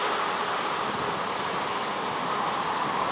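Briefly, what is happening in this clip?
Boeing 777 twinjet airliner passing low overhead on final approach, gear down.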